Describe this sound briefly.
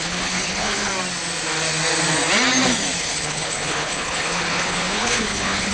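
Homebrew wooden-frame quadcopter's motors and propellers buzzing steadily, the pitch rising briefly several times as the throttle changes.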